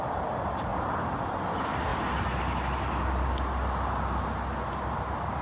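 Steady outdoor background rumble and hiss, growing louder between about one and a half and four and a half seconds in, with a couple of faint short clicks.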